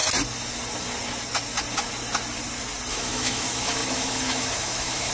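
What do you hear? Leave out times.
Jukebox selector keys pressed and its mechanism clicking into action.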